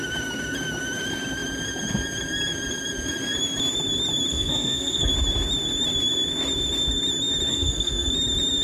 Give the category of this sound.
Sound effects > Objects / House appliances